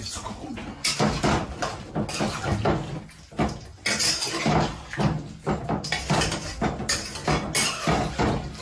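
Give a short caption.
Metal spoon clinking and scraping against a metal cooking pot as seasoned meat and vegetables are stirred: many short, irregular knocks.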